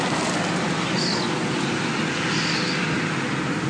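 Steady background hum of distant traffic, with two faint short rustles about a second and two and a half seconds in.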